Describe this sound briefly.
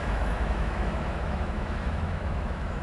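Road traffic at a busy intersection: a steady wash of passing cars.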